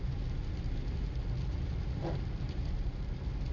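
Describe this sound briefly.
Inside the cab of a Ford Power Stroke diesel pickup at highway speed on a wet road: a steady low rumble of engine and tyres with tyre hiss.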